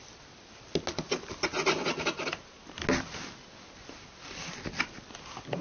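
Scratching and rubbing on a cardboard box, with a few light clicks and one sharp knock a little over two and a half seconds in.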